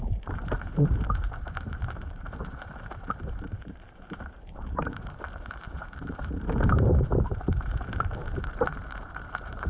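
Muffled underwater sound picked up by a submerged camera: a low rush of moving water with scattered knocks and clicks against the housing, swelling loudest about seven seconds in.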